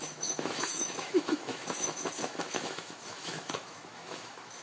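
A small dog's paws scratching and digging fast at a fabric duvet, an irregular scuffing that thins out briefly near the end. There is a short squeak about one and a half seconds in.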